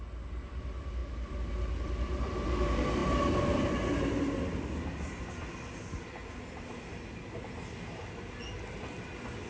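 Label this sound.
passenger train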